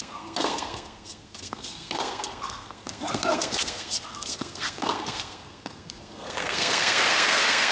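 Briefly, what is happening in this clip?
Tennis rallies on an indoor carpet court.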